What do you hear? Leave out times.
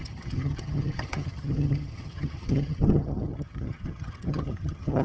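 Mountain bike ridden over a rough, stony track: wind rumbles unevenly on the microphone, with the tyres rolling over stones and many short clicks and rattles from the bike.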